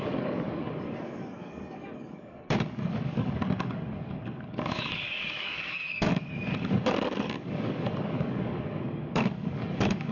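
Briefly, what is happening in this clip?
Fireworks going off: sharp bangs from bursting shells and firecrackers at uneven intervals, over steady crackling.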